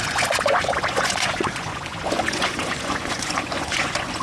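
Hands digging and scooping in wet mud and shallow water: squelching, with irregular small splashes and trickling water.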